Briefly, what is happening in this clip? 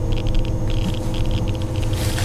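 Steady low hum throughout.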